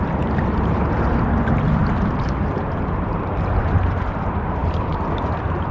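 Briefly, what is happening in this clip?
Steady rushing noise of water lapping and gurgling among shoreline rocks, over a low rumble, with scattered faint clicks.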